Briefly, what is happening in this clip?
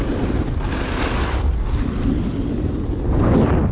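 Wind buffeting the camera's microphones on a fast snowboard run.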